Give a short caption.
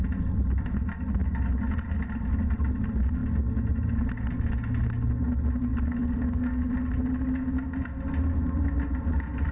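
Unpowered soapbox derby car coasting on asphalt: wind buffeting the onboard camera's microphone over the rumble of the wheels on the road, a steady loud low rumble with a faint hum that drifts in pitch.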